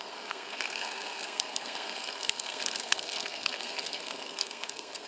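Dry lentils poured from a plastic bag into a pan of onions frying in olive oil: a dense rattle of small clicks as they land, over a steady sizzle. It cuts off suddenly near the end.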